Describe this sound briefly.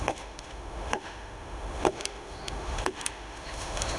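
A wooden mallet knocking on the back of an axe head, driving the axe along a split log.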